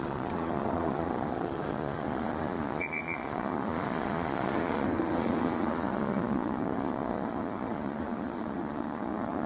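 Police motorcycle engines running amid steady road traffic noise, with a steady low hum coming in about halfway and a brief high beep about two and a half seconds in.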